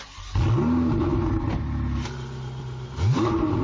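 An engine revving up twice, first about half a second in and again near the end, running steadily in between.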